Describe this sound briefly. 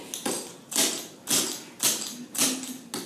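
Clogging taps on a dancer's shoes striking the dance floor as she steps through a dance sequence.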